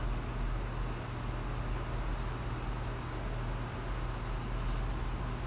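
Steady rushing background noise with an even low hum underneath, holding at one level throughout.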